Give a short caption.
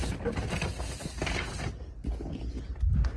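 Rustling and handling noise from a phone being moved about by hand.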